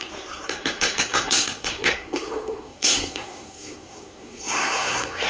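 A hand lightly slapping a hairless Sphynx cat's haunches: a quick run of soft pats about a second in, then one sharper slap around three seconds in. Near the end the cat gives a short meow that rises in pitch.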